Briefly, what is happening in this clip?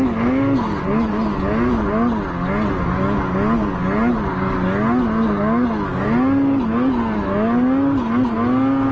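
2024 Ski-Doo Freeride 146 Turbo snowmobile's turbocharged two-stroke engine running under the rider.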